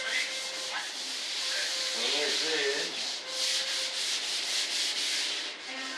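Spray primer hissing onto a foam-and-fibreglass RC jet fuselage in one continuous spray that stops near the end.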